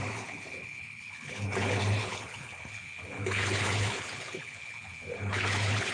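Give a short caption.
Panasonic top-loading washing machine agitating a wash.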